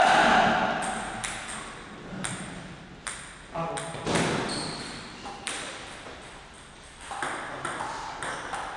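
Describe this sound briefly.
Table tennis rally: the ball clicking off the paddles and the table in quick, sharp knocks that come again and again, with voices at times.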